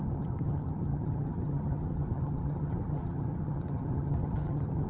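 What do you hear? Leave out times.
Car cabin road noise while driving at town speed: a steady low rumble of tyres and engine, with a few brief clicks along the way.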